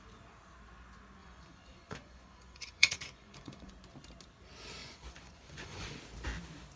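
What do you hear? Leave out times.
Light clicks and taps.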